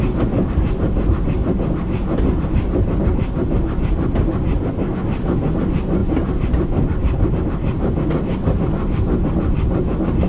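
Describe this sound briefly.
Steam train hauled by a GWR small Prairie 2-6-2T tank engine running steadily along the line. There is a continuous rumble with a constant rapid clicking of wheels over the rails, and no whistle.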